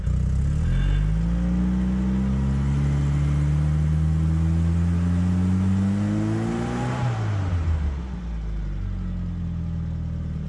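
Classic Mini's A-series four-cylinder engine, heard close to the tailpipe, revved from idle: the pitch climbs steadily for about seven seconds, then drops back to idle. The engine smokes heavily and is reluctant to rev, which the owner puts down to burning oil, perhaps from worn piston rings or valve stem seals.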